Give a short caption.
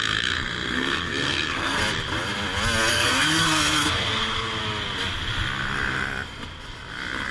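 2007 Suzuki RM 250 two-stroke single-cylinder motocross engine under riding load, its pitch rising and falling again and again as the throttle is opened and closed through the corners.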